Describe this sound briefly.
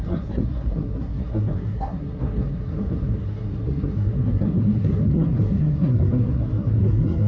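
Blackpool tram running along the track, its wheels rumbling and clicking over the rails.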